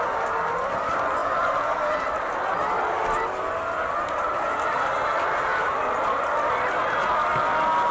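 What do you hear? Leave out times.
A large flock of caged laying hens clucking and calling all at once, many overlapping voices.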